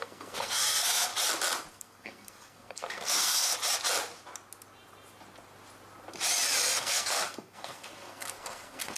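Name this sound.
cordless drill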